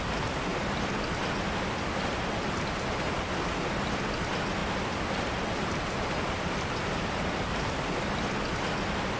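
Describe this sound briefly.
Steady, heavy rain falling.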